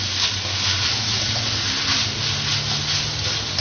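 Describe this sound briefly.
Fried rice and fresh vegetables sizzling in a non-stick wok as they are stir-fried with a spatula.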